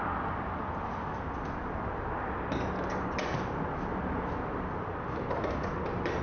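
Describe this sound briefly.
Steady background hum of city ambience through an open window.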